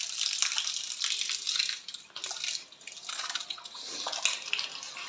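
Water spilling from a full tank's overflow pipe and splashing down a tiled wall onto the floor: the tank has filled and is overflowing while the pump is still on.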